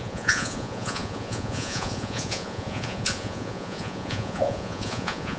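Scattered small clicks and cracks of boiled blue crab shells being broken open and eaten by hand, over a steady low hum, with one brief short whine about four and a half seconds in.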